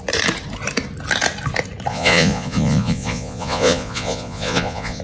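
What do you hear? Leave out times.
A pit bull chewing and crunching raw meat.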